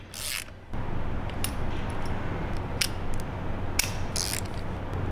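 A socket ratchet clicking briefly, then sharp metallic clinks of sockets and tools being handled, over a steady background noise that begins about a second in.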